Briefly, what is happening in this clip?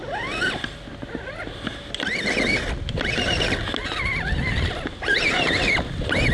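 RC rock crawler truck's electric motor whining up and down in pitch as the throttle is worked, with clicks and knocks from the truck's tyres and chassis against logs and branches.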